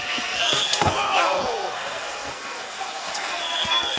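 A single sharp whack of a hit in the wrestling ring about a second in, over an arena crowd yelling.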